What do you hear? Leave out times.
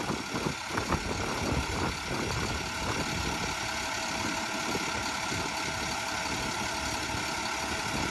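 Truck engine idling steadily.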